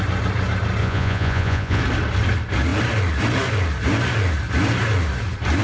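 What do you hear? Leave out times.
Suzuki GSX1100S Katana's inline-four engine revved in several quick throttle blips, the pitch rising and falling each time.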